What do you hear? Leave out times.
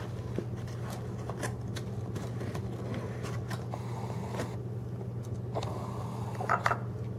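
Light scattered clicks and rustles over a steady low hum.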